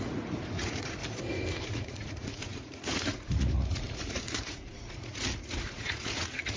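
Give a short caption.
Plastic wrapping crinkling and tearing, with scattered handling clicks, as a new cabin air filter is unwrapped and handled.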